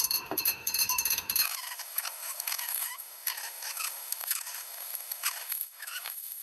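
Glass stirring rod clinking quickly against the side of a glass beaker for a second or so, then scraping and squeaking around the glass as the solution is stirred.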